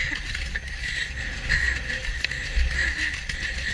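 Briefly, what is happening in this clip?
Horse galloping over grass, its tack creaking and rattling in a rough rhythm with the strides, over a low rumble of wind on the microphone.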